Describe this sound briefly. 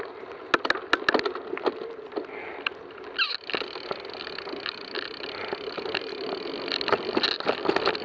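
Mountain bike ridden over a rough dirt singletrack, heard through the action camera carried on the ride: tyres rolling on dirt, with constant rattling and knocking from the bike over bumps, plus wind noise.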